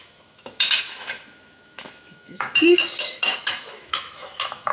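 Table knife clinking and scraping against a ceramic bowl and plate while scooping garlic herb butter and spreading it on toast. The clicks and scrapes come in short clusters, once about half a second in and again from about two and a half to four and a half seconds in.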